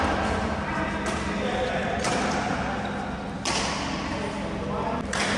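Badminton rally: four sharp smacks of rackets striking the shuttlecock, roughly one and a half seconds apart.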